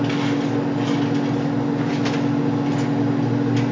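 A steady kitchen appliance hum with a constant low drone, under a few faint clinks of dishes and utensils being handled.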